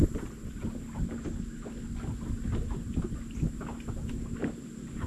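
Water slapping against the hull of a bass boat, with wind buffeting the microphone and many small irregular knocks. There are two sharp clicks right at the start, under a steady low hum.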